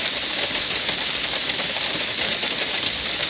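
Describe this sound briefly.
Heavy rain pouring steadily.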